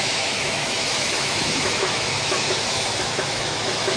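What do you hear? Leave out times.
Airbus A330 jet engines at low taxi thrust, a steady even hiss and rush with no change in level.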